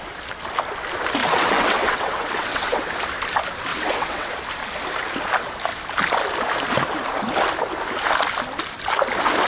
Soundscapes > Nature
Calm Sea Waves3 - Japan - Binaural
Recorded waves on a beach in a small quiet town in Japan. Recorded with: Zoom H5 Soundman OKM2 Classic